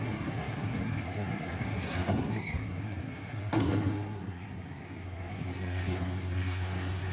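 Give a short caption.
Heil Half Pack Odyssey front-loader garbage truck's diesel engine running at high revs to drive the hydraulics while a dumpster is held up and emptied over the hopper, with a few loud metal bangs as the can is shaken.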